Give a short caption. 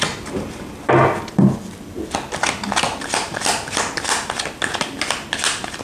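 A deck of oracle cards handled and shuffled by hand.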